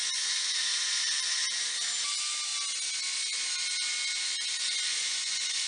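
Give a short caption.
Electric angle grinder with a cut-off disc cutting through a steel plate, running steadily under load with its pitch dipping briefly as it bites.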